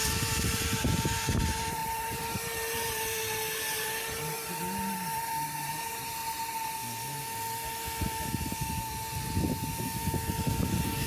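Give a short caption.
Fiberglass chopper spray gun running with a steady whine while it sprays roofing emulsion and chopped fiberglass.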